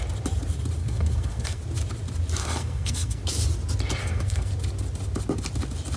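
An ink applicator tool dabbed and scuffed repeatedly against paper, giving faint, irregular taps and rubs, over a steady low hum.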